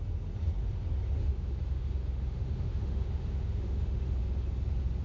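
Steady low rumble inside the cabin of a moving vehicle: engine and road noise while driving at speed.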